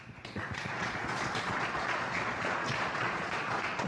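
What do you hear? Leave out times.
Audience applauding.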